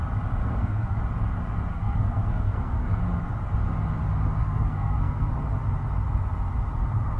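Mercedes-Benz SL500 V8 exhaust recorded close to the rear tailpipe, droning steadily at an even cruise with little change in pitch.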